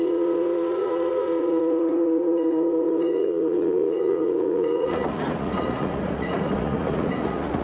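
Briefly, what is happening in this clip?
Steam locomotive's three-chime whistle sounding the grade-crossing signal: long, long, short, long, each blast sliding up into a full chord.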